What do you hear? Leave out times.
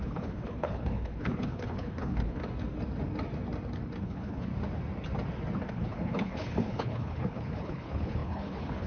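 Autonomous delivery robot rolling over tiled floor and paving, a steady mechanical rumble with scattered clicks and clatter from the wheels.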